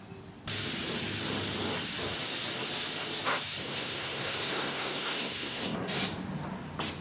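Airbrush spraying yellow base-coat paint: a steady hiss of air starts suddenly about half a second in and runs for about five seconds, then comes in short bursts near the end.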